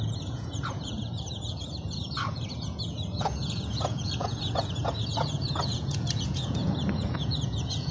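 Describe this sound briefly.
A hen clucking in short repeated calls while her chicks peep high and continuously around her.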